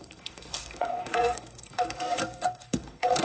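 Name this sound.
pots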